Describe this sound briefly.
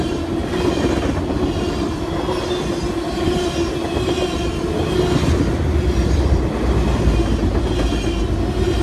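Freight train cars rolling steadily past, a continuous rumble with wheels clicking over the rail joints and a steady tone running through it.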